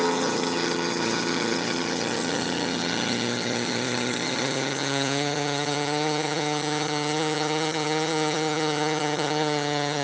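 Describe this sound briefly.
Portable fire pump's engine running hard at high revs while pumping water into the hose lines.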